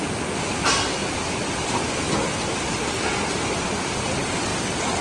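Fast-flowing mountain river rushing over rocks: a steady rush of whitewater, with a brief sharp click about a second in.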